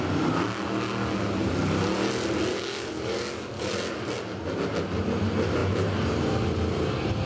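Monster truck engine revving hard, its pitch rising and falling again and again as the truck spins in tyre smoke.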